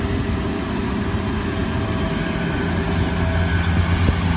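Steady low engine rumble with a constant droning hum, rising a little about three seconds in.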